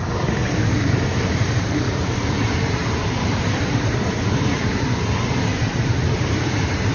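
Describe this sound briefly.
An ICE high-speed electric train passes close by at speed.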